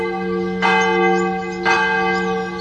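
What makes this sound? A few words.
church bell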